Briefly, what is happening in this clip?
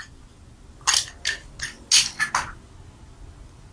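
Hard plastic toy food pieces clicking and clacking against each other as they are handled and pulled apart.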